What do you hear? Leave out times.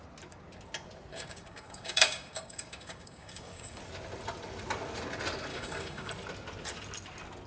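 A bunch of keys jangling and clicking against a door lock.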